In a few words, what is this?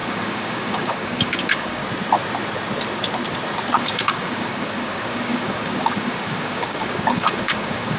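computer keyboard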